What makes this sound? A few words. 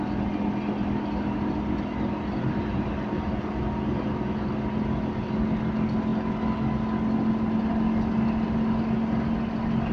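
car engine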